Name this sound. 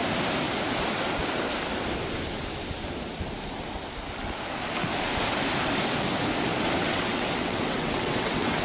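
sea waves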